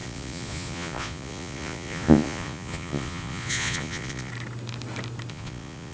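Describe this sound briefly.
Handling noise from a handheld camera being moved: scattered small clicks and rustles over a steady low hum.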